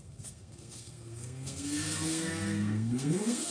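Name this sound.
cow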